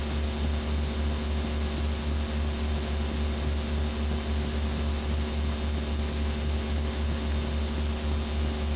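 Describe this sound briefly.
Steady low hum with hiss from a blank stretch of videotape playing back as snow, its level pulsing evenly.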